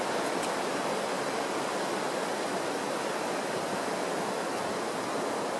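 Steady rush of a rocky mountain creek, water running over rocks and small cascades.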